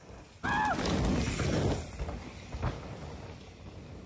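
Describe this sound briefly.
Mountain bike rolling over a dirt trail and jump.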